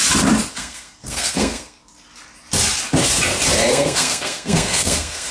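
Packaging being handled: a plastic bag rustling and a styrofoam packing block rubbing and squeaking against a cardboard box as it is pulled out, with a brief pause about two seconds in.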